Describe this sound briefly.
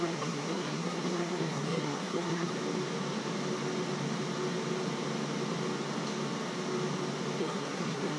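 Steady mechanical hum and hiss, like a running fan, with a faint constant tone and no change or break.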